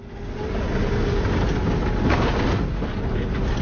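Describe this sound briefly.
Cabin noise inside a moving Humvee: a steady low rumble of the vehicle driving, with a few rattles and knocks of the cabin and faint voices of the crew.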